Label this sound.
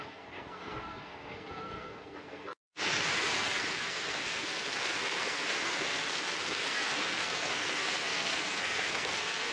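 river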